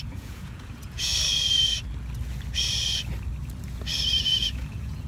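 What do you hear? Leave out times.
Harris's hawk on the fist calling over and over.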